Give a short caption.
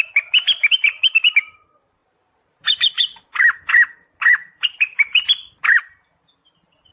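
Orange-spotted bulbul singing.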